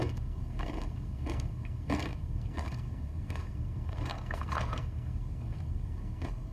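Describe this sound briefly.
Crunchy baked coconut chips being chewed.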